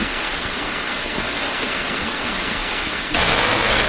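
Stream water rushing down a bare granite slab: a loud, steady rush that comes in abruptly about three seconds in, after a quieter steady hiss with faint distant voices.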